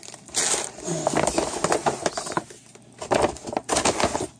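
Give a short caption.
Plastic food packaging and a large storage bag crinkling and rustling as bags of dried food are pressed flat and squashed into place, in three bursts.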